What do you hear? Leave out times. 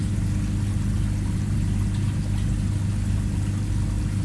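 Aquarium filter or pump running: a steady low hum under a continuous trickle of moving water.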